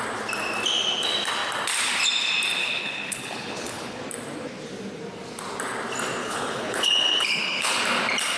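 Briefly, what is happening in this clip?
Table tennis ball clicking off paddles and the table, in short irregular runs of hits and bounces.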